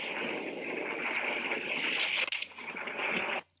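Steady rushing noise of skiing, skis sliding over snow with wind on the skier's camera microphone, with a sharp click about two and a half seconds in. It cuts off suddenly shortly before the end.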